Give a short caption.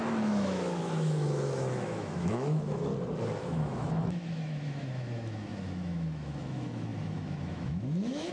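Performance car engines revving and accelerating away one after another, the pitch climbing and dropping through gear changes.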